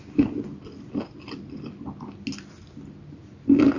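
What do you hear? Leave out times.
Close-up chewing of chicken afritada and rice eaten by hand.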